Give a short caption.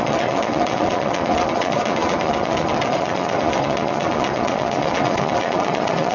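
Bernina sewing machine running steadily at speed, its needle stitching free-motion quilting through the layers of a quilt.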